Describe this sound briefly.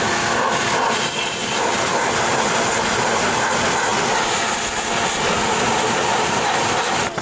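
Pressure washer running.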